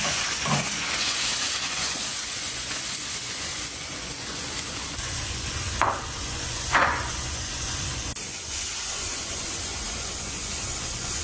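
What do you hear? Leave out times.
Banana-leaf parcels of fish (pepes ikan) sizzling in oil in a non-stick frying pan, a steady frying hiss.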